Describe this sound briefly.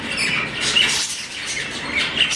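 Budgerigars chirping, a rapid run of short, high calls one after another.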